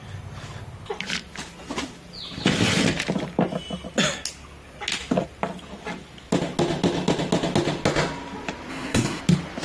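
Boiled crab shells and claws being cracked open by hand: a run of sharp cracks and knocks, irregular at first, with a quick series of about six in a row a little past the middle.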